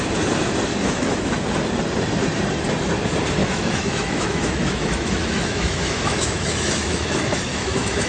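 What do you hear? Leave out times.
Freight cars rolling past at close range: steady noise of steel wheels on rail with clatter from the trucks.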